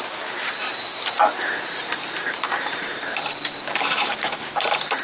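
Irregular light clicks and rustling of handling, with a quicker run of clicks a little past the middle.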